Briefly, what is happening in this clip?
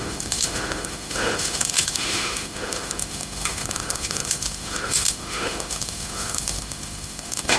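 Thin dry twigs snapped by hand and fed to a newly lit kindling fire: irregular sharp cracks with softer crackling between them.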